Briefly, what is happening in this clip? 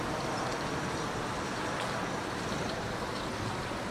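Steady city road traffic noise.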